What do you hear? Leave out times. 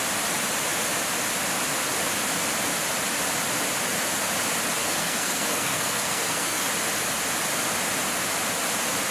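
Artificial waterfalls pouring down a rock face and splashing onto a paved walkway: a steady, loud rush of falling water.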